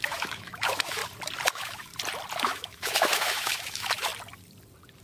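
A hooked bass thrashing and splashing at the water's surface as it is reeled in. The splashes come in several quick bursts over about four seconds and stop near the end.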